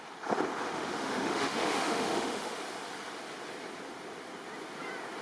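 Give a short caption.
Small waves washing up and breaking on a sandy beach.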